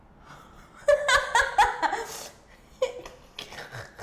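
A girl bursts out laughing about a second in, then goes on in a run of short, breathy laughs.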